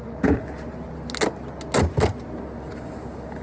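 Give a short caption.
Wooden beehive being opened: a few sharp knocks and clatters as the lid is lifted off and handled.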